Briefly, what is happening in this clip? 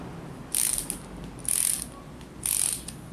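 Ratchet mechanism of a Mitsushi 2-in-1 ratcheting screwdriver clicking as the handle is swung back and forth in the tightening setting.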